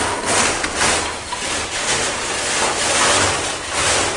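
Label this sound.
paintbrush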